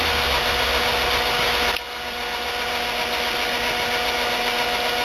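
Steady electric motor hum and whine from a G-scale model train pushing a drill-powered rotary snowplow. A sharp click about two seconds in, after which it runs a little quieter.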